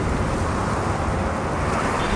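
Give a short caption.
Steady rushing outdoor ambience, a wind-like noise.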